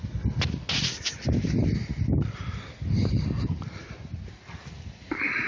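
Strong gusty wind buffeting the microphone in uneven low rumbling gusts, with leaves rustling and a few short crackles between about a half and one and a half seconds in.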